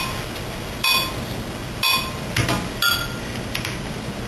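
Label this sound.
clink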